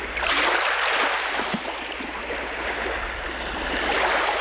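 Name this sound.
waves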